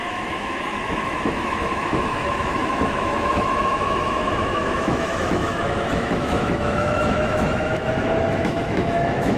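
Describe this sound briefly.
JR East E231 series 1000 and E233 series 3000 electric multiple unit pulling away from a standstill.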